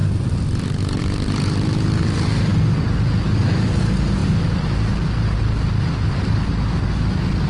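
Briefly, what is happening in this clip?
Motorcycle engine running steadily at cruising speed, mixed with heavy wind and road noise.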